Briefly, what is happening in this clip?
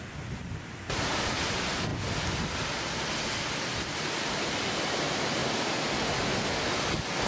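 Hurricane Sandy's storm wind rushing and buffeting the microphone.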